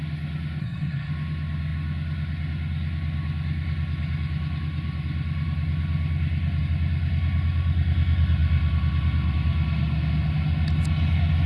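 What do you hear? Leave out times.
Diesel engine of a CFR class 64 'GM' diesel-electric locomotive (EMD-engined) running as it hauls a passenger train towards the listener.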